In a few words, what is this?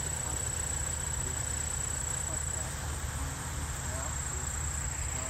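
insects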